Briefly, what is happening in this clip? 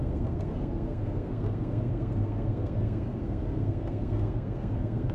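Steady engine and tyre noise of a car driving at highway speed on a wet road, heard from inside the cabin as a continuous low rumble.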